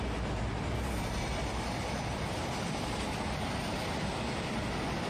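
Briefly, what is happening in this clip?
DB Cargo Class 60 diesel-electric locomotive passing close by.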